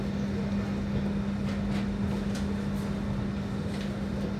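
BN coast tram running, heard from aboard: a steady low hum over an even rumble, with a few faint ticks.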